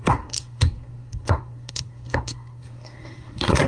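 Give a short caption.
Scattered sharp clicks and snips of hands cutting and tearing at a small speaker, over a steady low hum.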